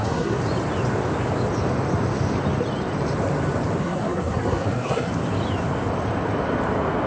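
Steady outdoor background noise, a constant even rushing, with a couple of faint chirps about five seconds in.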